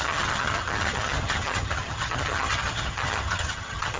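Straight razor scraping along the nape hairline in short strokes, under a low steady hum and a bird calling in the background.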